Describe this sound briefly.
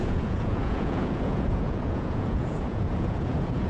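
Ocean swell surging and washing against a rock ledge, with wind buffeting the microphone.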